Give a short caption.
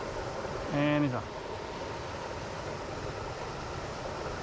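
Steady rushing of a small waterfall cascading into a rock plunge pool on a mountain brook.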